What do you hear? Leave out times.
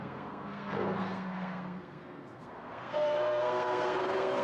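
Ferrari 599 GTB Fiorano HGTE's V12 accelerating hard, its note climbing through the gears and dropping at each upshift.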